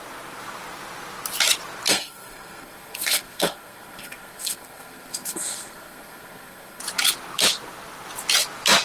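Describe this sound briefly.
Stack of cardboard trading cards flipped through by hand.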